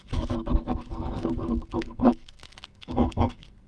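A metal spoon pressing and spreading soft almond cream into a perforated metal tart ring, giving a squelching squeak that lasts about two seconds, then a short second squeak about three seconds in.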